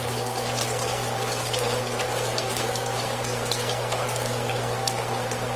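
Diced bacon frying in shallow oil in a nonstick pan: a steady sizzle dotted with many small pops and crackles as the fat renders and the bacon crisps toward golden. A steady low hum runs underneath.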